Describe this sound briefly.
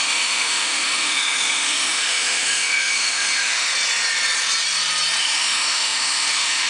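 Benchtop table saw cutting 3/4 inch plywood: a loud, steady whine and rasp of the blade through the wood, its pitch dipping and recovering under load.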